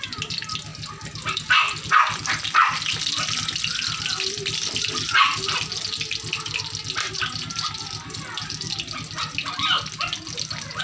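Breaded pork chop frying in hot oil in a wok: a steady sizzle full of crackles, with a few louder pops between about one and a half and five and a half seconds in.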